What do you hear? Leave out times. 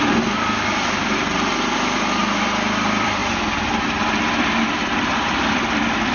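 Massey Ferguson 360 tractor engine running steadily at idle, with no change in speed.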